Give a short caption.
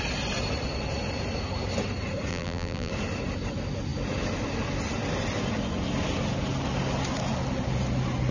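Axial SCX10 II scale crawler's electric motor and gear drive running under load as the truck crawls up a steep dirt ledge, over a steady background hiss.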